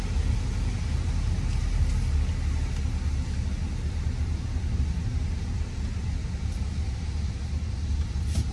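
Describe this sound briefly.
Steady low rumble of a moving car heard from inside the cabin: engine and tyre noise on a paved road.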